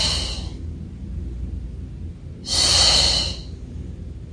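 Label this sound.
breathing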